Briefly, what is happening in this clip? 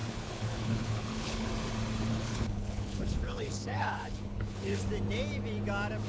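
Wind buffeting the microphone over the rush of water against a moving inflatable boat.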